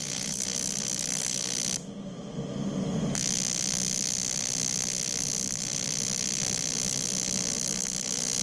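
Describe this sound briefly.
AC TIG welding arc on 0.2 mm drink-can aluminium at 15 A from an Aurora PRO INTER TIG 200 AC/DC PULSE inverter, a steady buzz with hiss. The arc cuts out briefly a few times and strikes again.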